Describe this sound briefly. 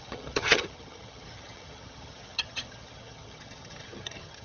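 Egg snacks deep-frying in oil in a blackened wok, sizzling steadily, while a metal spatula turns them and scrapes and taps against the pan several times.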